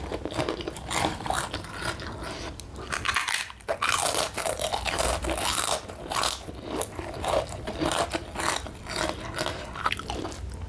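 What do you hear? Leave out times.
Close-miked eating: loud crunching bites of kerupuk crackers and chewing of rice and chicken, coming in bursts.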